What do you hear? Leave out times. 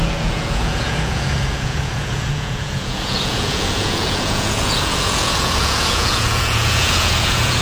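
Road traffic on a town street.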